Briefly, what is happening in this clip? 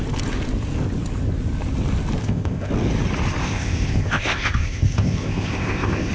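Wind rushing over the microphone with knobby tyres rumbling over a dirt trail and the bike rattling, as a mountain bike rides downhill at speed. Steady throughout, with a few sharper knocks and clicks from bumps.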